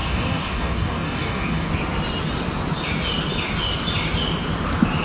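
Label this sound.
turkey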